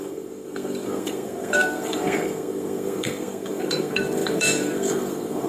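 Metal spoon clinking against a ceramic noodle bowl as noodles are scooped out of the soup. There are several light, ringing clinks, the loudest about three-quarters of the way through.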